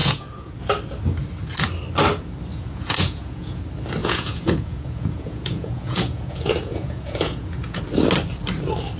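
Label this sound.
abacus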